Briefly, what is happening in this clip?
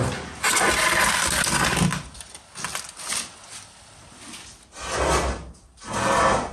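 Metal baking trays slid out of a brick wood-fired oven and set down on a wooden table: several separate bursts of scraping and clatter.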